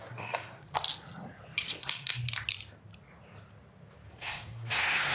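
Aerosol can of coloured hair spray: a few scattered clicks and knocks as the can is handled, a short burst of spray about four seconds in, then a steady spray hiss that starts near the end.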